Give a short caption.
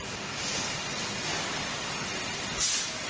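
RP Injection 270 PM-CE PET preform injection moulding machine running in production.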